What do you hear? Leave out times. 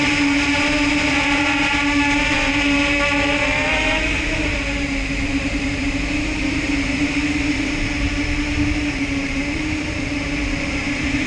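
Eachine EX2 mini quadcopter's brushless motors and propellers buzzing in flight, with a steady hum whose pitch wavers as the drone hovers and manoeuvres.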